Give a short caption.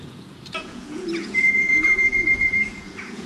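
Racing pigeons cooing, low and wavering.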